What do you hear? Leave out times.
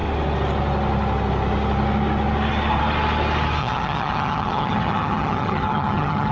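1994 Dodge Ram 2500's 5.9-liter Cummins turbodiesel running as the truck drives through snow.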